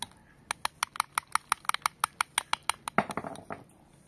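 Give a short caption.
Whisk or fork beating a white foam in a glass bowl.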